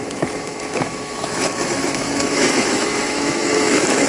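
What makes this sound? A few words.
robot mower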